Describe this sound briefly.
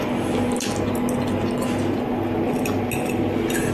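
Metal fork and knife clinking and scraping on a glass plate, with soft chewing between bites.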